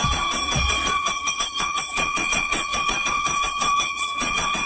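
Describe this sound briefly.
Red metal temple bell rung rapidly.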